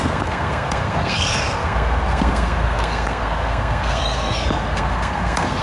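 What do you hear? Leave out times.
Tennis rally.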